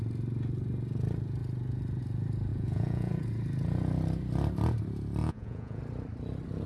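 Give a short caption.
Apollo 125cc dirt bike's small single-cylinder four-stroke engine running as it is ridden, repeatedly revving up and easing off.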